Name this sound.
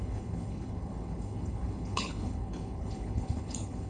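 cutlery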